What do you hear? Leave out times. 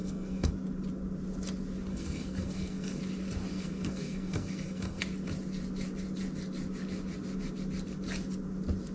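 Hands rolling and shaping soft bread dough into rolls on a silicone baking mat: quiet rubbing with light taps. A steady low hum runs underneath.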